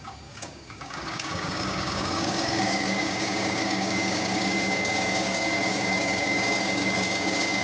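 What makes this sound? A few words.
concrete saw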